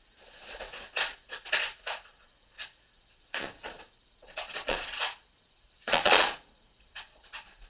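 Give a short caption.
Loose metal hand tools clinking and clattering in a plastic toolbox as they are picked through and moved, in irregular bursts.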